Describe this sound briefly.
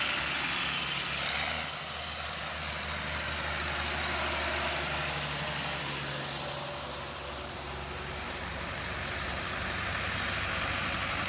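Farm tractors, John Deeres and a red International Harvester, driving past one after another, their engines running at a steady pitch. The sound swells as each one passes and fades, several times over.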